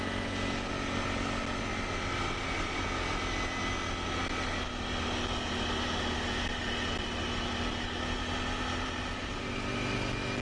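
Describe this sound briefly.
Can-Am Outlander ATV's V-twin engine running steadily while riding.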